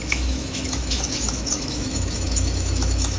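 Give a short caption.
Metal fork whisking two raw eggs in a porcelain bowl: quick, steady clicking and tapping of the fork against the bowl.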